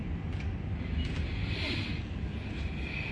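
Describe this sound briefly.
Steady low rumble of background ambience.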